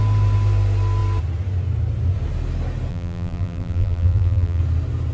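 Jeep JK Wrangler's V6 engine running at low speed as the Jeep creeps forward, with a thin steady high tone that stops about a second in.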